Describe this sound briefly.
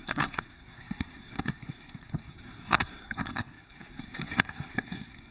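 Edges scraping and hissing across groomed snow during a downhill run, in irregular surges as the rider turns.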